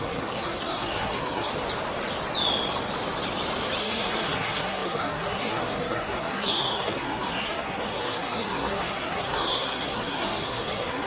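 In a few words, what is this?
bird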